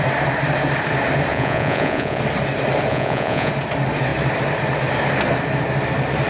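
Class 302 slam-door electric multiple unit running at speed, heard from inside the carriage: a steady rumble of wheels on rail under a low hum, with a few faint clicks from the track.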